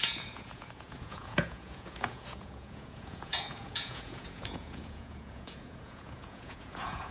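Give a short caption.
Beagle puppy tugging a towel: scattered short clinks and knocks with soft rustling.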